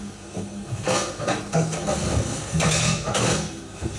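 Freezer door of a fridge-freezer being opened and its drawer pulled out, with a few sharp knocks and rustles about a second in and twice near the end as frozen vegetables are taken out.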